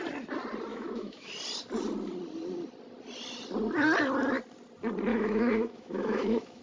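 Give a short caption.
Small dogs growling in play over a plush toy, in about five rough bursts with short pauses between.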